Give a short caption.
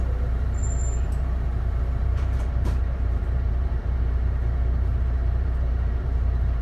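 DAF DB250 double-decker bus's diesel engine running steadily at low revs.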